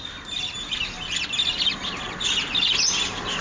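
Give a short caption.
A flock of budgerigars chattering, many short high chirps overlapping without pause.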